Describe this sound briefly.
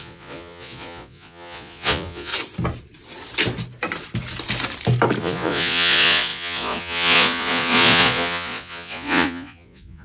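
Packaging crinkling and rustling as a vacuum attachment is unwrapped by hand.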